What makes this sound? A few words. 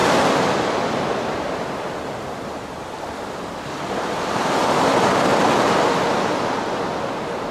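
sea waves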